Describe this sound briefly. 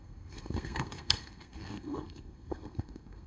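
Pages of a paper catalogue being turned by hand: a series of short rustles and swishes.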